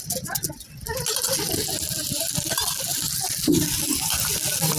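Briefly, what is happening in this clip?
Oil sizzling under a paneer paratha frying on a hot iron tawa.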